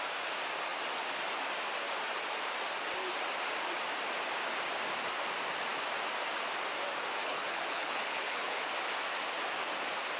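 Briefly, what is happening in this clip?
Heavy surf churning over rocks below a sea cliff: a loud, steady rush of foaming white water.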